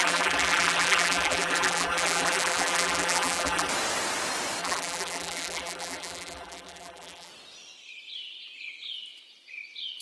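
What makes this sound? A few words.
wind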